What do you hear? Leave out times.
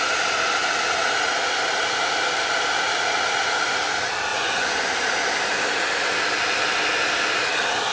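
Hot Tools handheld hair dryer running steadily, blowing hot air at close range onto crayon wax on a canvas to melt it. Its whoosh shifts a little in tone a couple of times as it is moved over the surface.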